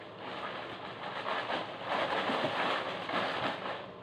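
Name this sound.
plastic bag rustling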